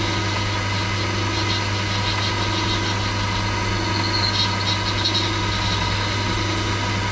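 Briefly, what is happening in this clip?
Myford lathe running steadily with a constant hum as a boring bar takes a light freshening cut in the bore of a small anti-siphon valve seat, with faint high scraping now and then.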